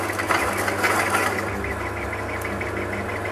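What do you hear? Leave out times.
Electric coffee grinder's motor starting abruptly and grinding, a dense mechanical whirr.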